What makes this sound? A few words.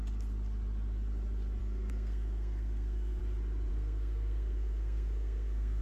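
engine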